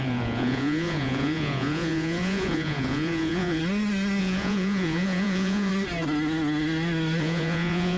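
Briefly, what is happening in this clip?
KTM 150 SX two-stroke dirt bike engine revving up and down over and over as the throttle is rolled on and off through the gears, heard from the rider's seat.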